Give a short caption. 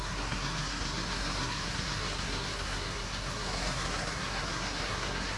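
Zetor 16145 Turbo Intercooler tractor's turbocharged six-cylinder diesel engine running steadily with a low, even drone as the tractor drives through the field.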